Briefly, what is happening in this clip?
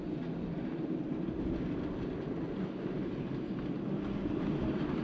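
Miniature railway train running, a steady even noise with no break.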